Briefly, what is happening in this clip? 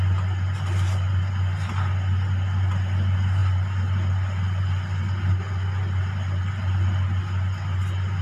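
A steady low hum, constant in level throughout, over faint background noise.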